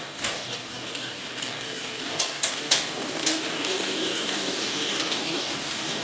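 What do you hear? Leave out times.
Model trains running on a layout: a steady mechanical hum of motors and wheels on track, with a few sharp clicks in the later part.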